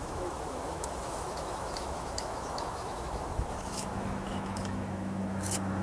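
Pointing tool scraping against the mortar joints of a brick pier as the brickwork is pointed up, in short strokes from about three and a half seconds in, over a steady low hum. Before that, only outdoor background noise.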